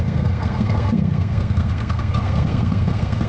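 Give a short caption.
Motorboat engine running steadily while towing a banana boat.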